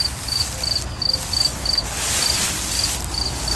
Soundscapes > Nature
Footsteeps on grass and crickets
Date and Time: 16/05/2015 21h08 Venue: Moreira do Lima, Ponte do Lima Sound type: Sound signal – Recorded with the purpose of capturing footsteps on the grass - background sounds characteristic of the natural environment. Type of microphone used: Iphone 14 omnidirectional internal microphone (Dicafone was the application used) Distance from sound sources: I recorded with my phone in my hands while walking, so 1 meter approximately
night, crickets, nature, steeps